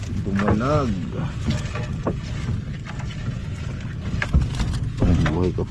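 Gill net being hauled by hand into a wooden outrigger boat, over a steady low rumble of water and wind. There are a couple of sharp knocks against the boat near the end. A short wordless voice sound comes about half a second in and again just before the end.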